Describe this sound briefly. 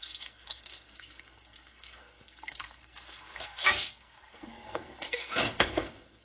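Hand-washing dishes in a stainless-steel sink of soapy water: water sloshing and splashing, with scattered clinks and knocks of a metal utensil and a glass against each other and the sink.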